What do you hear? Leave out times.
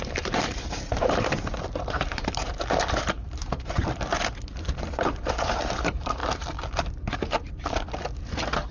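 A cardboard trading-card hobby box being opened and its foil-wrapped packs handled and stacked on a table.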